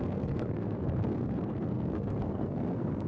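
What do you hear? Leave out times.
Steady wind noise buffeting the microphone of a moving Hero Passion Pro motorcycle, over the bike's running single-cylinder engine.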